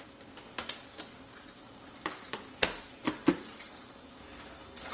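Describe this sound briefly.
Light handling sounds in a kitchen: scattered clicks and knocks.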